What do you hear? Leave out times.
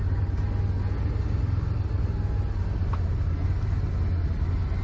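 ATV engine running steadily under way, a loud low drone.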